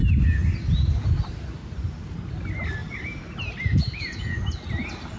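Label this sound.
water splashing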